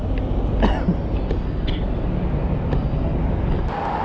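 Street traffic: a steady low rumble of engines with a few short clicks. About three and a half seconds in, the rumble drops away to quieter road noise with a faint steady whine.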